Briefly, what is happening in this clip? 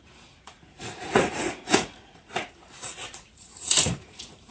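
Small knife slitting the packing tape and cardboard of a shipping box, in short, irregular cutting and scraping strokes.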